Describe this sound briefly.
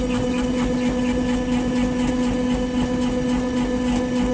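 Power hammer running with a steady machine hum and rapid, regular blows on a red-hot bearing-steel bar between rounded drawing dies.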